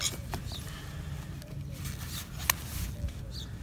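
Farrier trimming a miniature donkey's hoof: faint scraping and handling with a few sharp clicks, the sharpest about two-thirds of the way in, over a low rumble.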